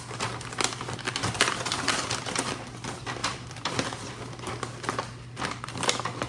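Irregular crinkling and clicking of a disposable aluminium foil pan as fingers pick food out of it, over a faint steady low hum.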